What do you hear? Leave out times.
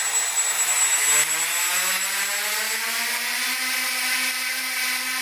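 Four brushless quadcopter motors running together with a steady whine.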